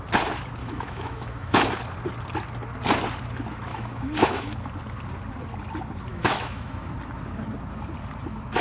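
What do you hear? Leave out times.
A plastic bucket bailing water out of a shallow muddy ditch.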